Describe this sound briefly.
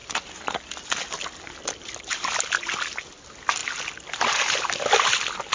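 Bare hands scooping and squelching through wet mud and muddy water.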